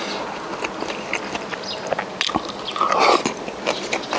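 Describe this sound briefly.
A man chewing a mouthful of rice and grilled fish at close range, with irregular wet mouth clicks throughout.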